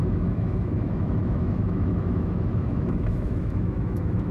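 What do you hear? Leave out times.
Steady low road rumble of a car cruising on a highway, engine and tyre noise heard from inside the cabin.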